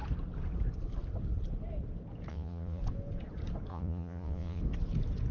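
Wind rumbling on the microphone and water washing lightly against the hull of a small outrigger boat on open sea, with a few faint ticks.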